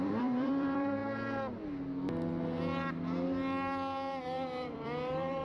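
Snowmobile engine running under throttle, its pitch rising and falling several times as the rider eases off and gets back on the gas; the sound cuts off suddenly near the end.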